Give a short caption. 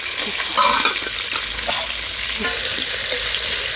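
A pot of chicken and taro in broth simmering and bubbling over a wood fire, with a steady hiss and many short bubbling blips.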